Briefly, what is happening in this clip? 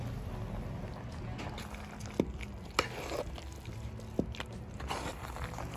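A ladle stirring thick jackfruit curry in a clay pot, with soft wet squelches and scattered scrapes and knocks against the pot.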